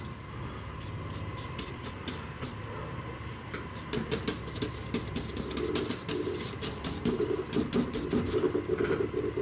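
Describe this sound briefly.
A flat brush dabbing and scrubbing oil paint onto the painting surface, in quick runs of scratchy taps with quieter stretches of paint being mixed on the palette.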